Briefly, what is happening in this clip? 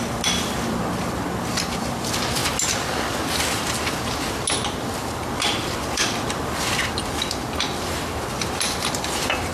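Scattered light metallic clicks and clinks of a wrench working the drain plug on a Land Rover Discovery 3's front differential.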